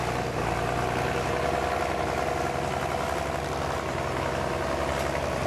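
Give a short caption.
Nuffield Universal tractor's engine running loud and continuously under load while pulling the sled. Its pitch shifts up and down several times, with a few brief dips in loudness.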